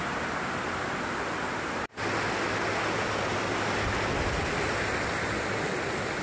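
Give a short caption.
Steady rush of a small waterfall pouring over rock slabs into a pool.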